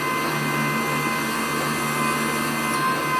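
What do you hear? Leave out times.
Small milling machine's spindle motor spinning up.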